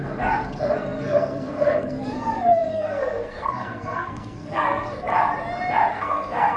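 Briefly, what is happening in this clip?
Dogs yipping and whining: a run of short, high calls with sliding pitch, overlapping one another.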